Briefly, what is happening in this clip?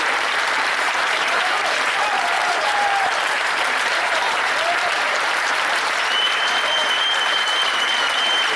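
An audience applauding steadily after a tango performance, with voices calling out over the clapping.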